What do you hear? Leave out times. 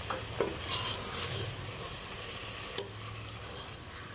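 Metal ladle stirring and scraping chicken and spice masala in a steel pressure cooker pot, in irregular scrapes with a few sharp clinks of ladle on pot. A faint steady sizzle of the masala frying in oil runs underneath.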